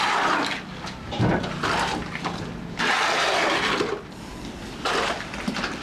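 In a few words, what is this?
shovel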